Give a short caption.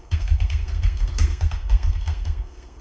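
Typing on a computer keyboard.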